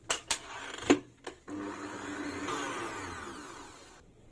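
A few knocks, then a stand mixer's whisk beating chilled, set pastry cream for about two and a half seconds to loosen it smooth, before it stops near the end.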